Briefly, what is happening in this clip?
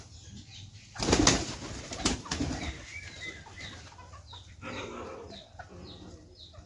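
Pigeons' wings flapping in loud rushing bursts as the flock takes off, the loudest when a piglet runs at them.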